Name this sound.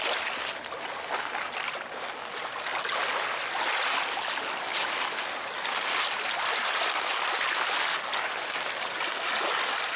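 lake waves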